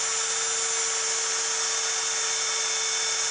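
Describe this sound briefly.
CNC router spindle running with a steady high whine while its small bit drills holes in plywood.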